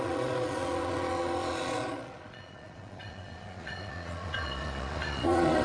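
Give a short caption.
BNSF freight locomotive air horn sounding a chord.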